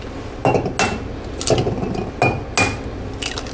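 Eggs being cracked against the rim of a metal mixing bowl: two pairs of sharp taps, each tap leaving a brief metallic ring, with a few fainter shell-and-bowl clicks between.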